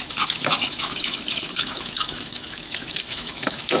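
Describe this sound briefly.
Dogs eating wet dog food: a quick, irregular run of wet licking and chewing clicks.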